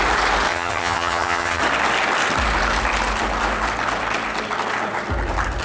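Audience applauding, an even patter of many hands that eases off slightly toward the end.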